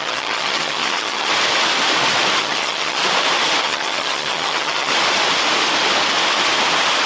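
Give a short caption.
Small waterfall, two cascades pouring down a rock face: a steady, even rush of falling and splashing water, mostly hiss with little low rumble.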